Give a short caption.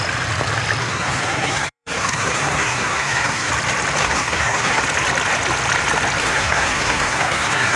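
Shallow stream running over rocks and gravel in a steady babbling rush.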